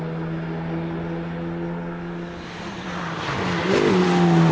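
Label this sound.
race car engine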